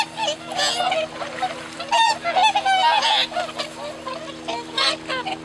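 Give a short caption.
A flock of whooper swans calling.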